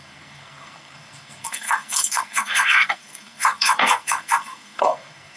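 A quick run of small clicks and rustles from tableware and food being handled: a glass of iced drink lifted from the tray and naan being picked up and torn. It starts about one and a half seconds in.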